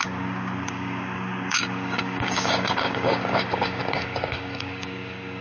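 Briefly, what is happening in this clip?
Restored Hunter Zephair 12-inch electric desk fan running steadily, its motor giving a steady hum with a soft rush of air.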